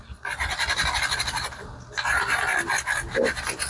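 Stiff brush scrubbing inside the polymer magazine well and grip of a Taurus G3C pistol frame, lightly oiled, in quick back-and-forth scraping strokes. The scrubbing comes in two bouts, with a brief pause just before the middle.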